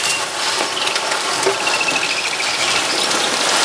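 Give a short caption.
Birds calling in the bush: a few descending trilled calls and short down-slurred notes.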